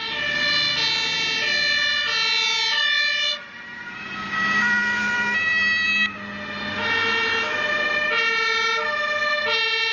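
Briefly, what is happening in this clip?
Two-tone sirens of several German emergency vehicles sounding at once, their alternating high and low notes overlapping out of step with each other.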